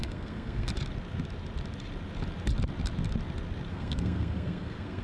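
Wind buffeting the microphone over the low rumble of boat engines idling as a small runabout moves off from the dock. A steadier engine hum comes up about four seconds in.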